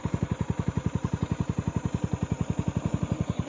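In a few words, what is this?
motorcycle engine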